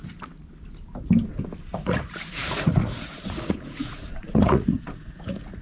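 Small boat drifting on the sea: water slapping against the hull, with a few irregular knocks about 1.3, 3 and 4.3 seconds in.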